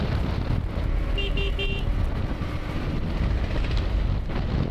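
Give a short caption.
Bajaj Pulsar NS motorcycle running at road speed.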